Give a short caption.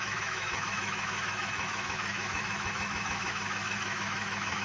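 Sonalika DI 35 tractor's diesel engine running steadily while it drives the hydraulic lift that tips its trailer.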